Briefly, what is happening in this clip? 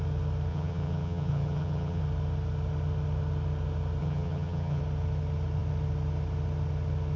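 Vehicle engine idling while stationary in a traffic jam: a steady low hum with a constant tone, unchanging throughout.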